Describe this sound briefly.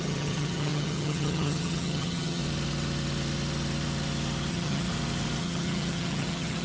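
Sawmill engine running steadily under a sustained drone.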